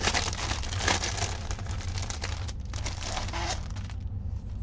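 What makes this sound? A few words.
plastic bag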